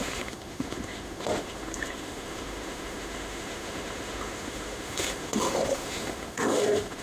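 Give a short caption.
Chicken masala sizzling steadily in a metal karahi pot.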